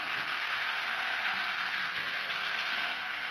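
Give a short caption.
Battery-powered Plarail toy shinkansen running on plastic track.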